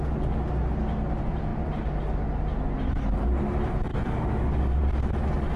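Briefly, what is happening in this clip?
Scania OmniCity single-deck bus heard from inside the cabin while under way: the rear-mounted diesel engine runs steadily over road noise.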